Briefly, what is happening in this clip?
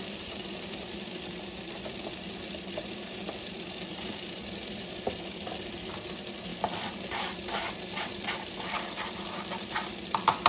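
Baking soda and hot water being stirred in a plastic bowl: a steady hiss with small clicks and scrapes against the bowl.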